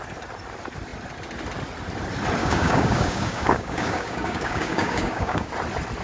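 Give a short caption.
Sandstorm wind blowing hard in surging gusts and buffeting the phone's microphone.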